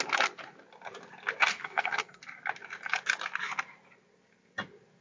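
Plastic zip-top bag crinkling as a hand digs into it, in short irregular crackles for about four seconds, then a single light click near the end.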